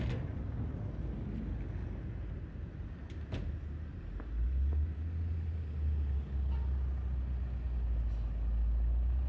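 Street ambience with a large road vehicle's engine rumbling low: it comes in about four seconds in and holds, after a few sharp clicks near the start and about three seconds in.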